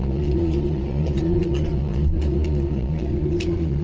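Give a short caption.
Cabin noise in an Airbus A320 during the landing rollout: a steady rumble from the wheels on the runway and the CFM engines, a steady hum, and scattered light knocks and rattles.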